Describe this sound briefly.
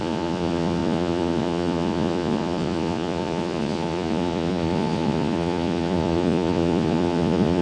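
Steady cabin hum inside an Airbus A380 moving on the ground, made of engine and air-conditioning noise, with a steady low drone and a fainter higher whine.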